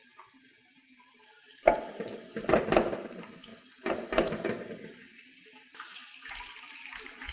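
A few short handling sounds as bread goes into the pan, then from about six and a half seconds in a steady, growing hiss of breaded chicken sizzling as it fries in hot oil.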